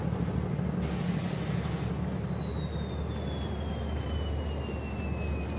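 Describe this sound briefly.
A freight train on the move.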